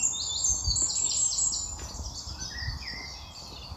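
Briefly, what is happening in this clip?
Several songbirds singing over one another in spring woodland, with fast repeated trills and chirps overlapping.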